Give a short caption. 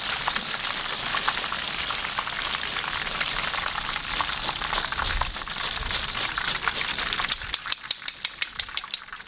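Battered flower shrimp deep-frying in a large pan of hot oil: a dense, steady crackling sizzle.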